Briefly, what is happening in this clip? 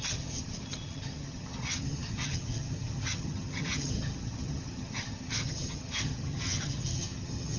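Brush pen tip stroking across paper as letters are written: a string of short, faint scratchy strokes at an uneven pace.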